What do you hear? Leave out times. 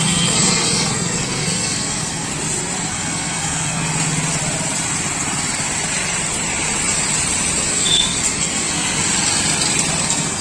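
Motorcycles and scooters moving off together, engines running in a steady hum.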